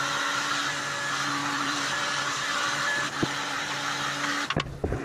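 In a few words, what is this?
welding arc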